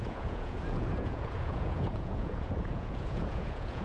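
Fast, muddy river rapid rushing around a racing kayak, with wind buffeting the microphone throughout.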